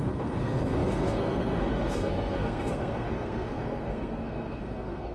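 A freight train passing on the tracks below, a steady noisy rumble that is loudest about half a second in and slowly fades toward the end.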